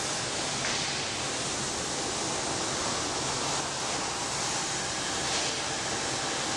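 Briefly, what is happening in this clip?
Steady, loud machinery noise in a metal shop: an even hiss with a faint steady tone beneath, unchanging throughout.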